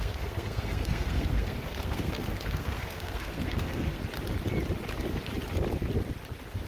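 Wind buffeting the microphone in uneven gusts, a heavy low rumble, with scattered light clicks and rustles on top.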